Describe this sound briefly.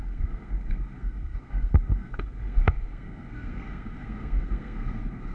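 Wind rumbling on a helmet camera's microphone as a horse travels across grass at speed.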